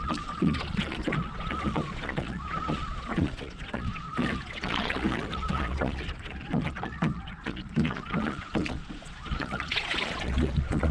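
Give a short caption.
Common loons giving repeated short, quavering tremolo calls, the alarm call of disturbed loons, which she takes to be upset by an eagle overhead. Under the calls are the splash and knock of canoe paddle strokes and wind rumbling on the microphone.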